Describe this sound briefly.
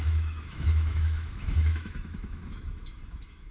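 Passenger train passing at speed right beside the track: a heavy, pulsing low rumble with rushing wheel and air noise.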